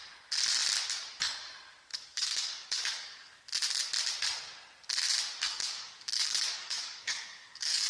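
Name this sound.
roman candle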